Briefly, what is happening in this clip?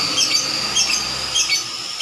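Blue cobalt lovebird calls.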